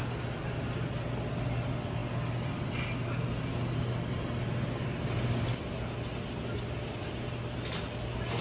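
A steady low mechanical hum under a faint noise haze, with a few short clicks near the end.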